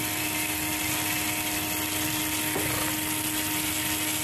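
Surgical implant handpiece drill running steadily, a small motor's even whine over a hiss.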